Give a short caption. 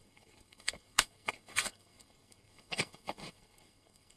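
Scattered light clicks and knocks of a butter dish being opened and its lid and base set down on the counter.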